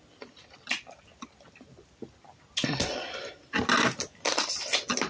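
Boiled crawfish shells being cracked and peeled by hand, a few faint clicks, then louder close-up eating sounds from about three seconds in as the crawfish is chewed.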